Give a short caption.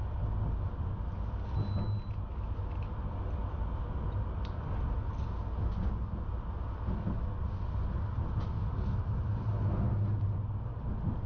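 Tram running along its track, heard from inside the car.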